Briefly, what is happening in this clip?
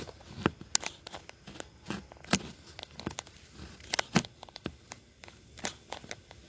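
Irregular handling noise: hands rubbing, tapping and knocking close to the phone's microphone.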